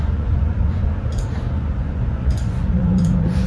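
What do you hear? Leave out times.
A few scattered clicks of computer keyboard keys.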